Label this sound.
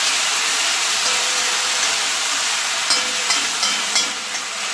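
frying food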